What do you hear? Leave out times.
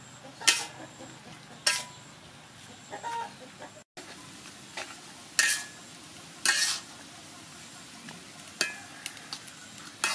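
Metal spatula clanking and scraping against an aluminium wok as beef and greens are stir-fried, a dozen or so separate sharp knocks over a steady sizzle.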